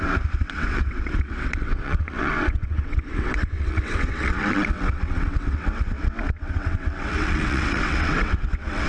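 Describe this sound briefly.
Motocross bike engine revving hard and easing off again and again as it races over a dirt track, the pitch rising and falling throughout. Heard from a helmet camera, with heavy wind buffeting on the microphone.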